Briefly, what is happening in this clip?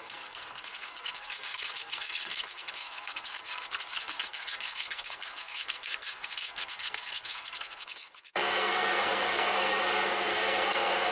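Liquid epoxy resin being rubbed into birch end-grain wood slices by a gloved hand, with quick, continuous scrubbing strokes on the wood.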